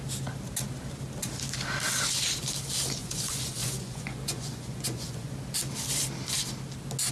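Black Sharpie felt-tip marker drawing short strokes on paper: quick scratches and taps of the tip. A sheet of paper slides and is turned on the table about one and a half seconds in. A low steady hum runs underneath.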